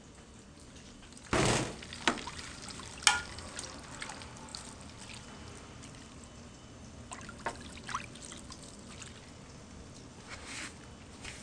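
Liquid being poured, with one heavy knock about one and a half seconds in and a few sharp clicks after it.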